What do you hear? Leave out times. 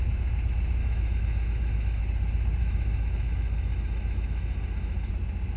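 Whirlpool WTW4900BW high-efficiency top-load washer spinning its basket, heard from inside the tub: a steady motor hum with a whine.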